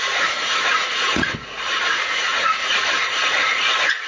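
Seat-and-guide machine spinning a 46-degree valve-seat cutter on its pilot, cutting a new hardened exhaust valve seat in a Willys L-134 block: a steady whir with a hiss, dipping briefly with a knock about one and a half seconds in.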